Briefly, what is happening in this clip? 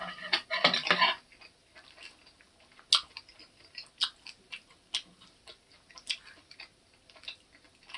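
Close-up eating sounds: chewing a lettuce and perilla-leaf wrap of pork belly, with many small mouth clicks, and taps of dishes and plastic takeout containers.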